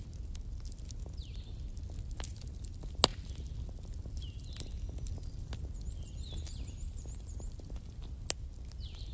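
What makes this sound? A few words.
bird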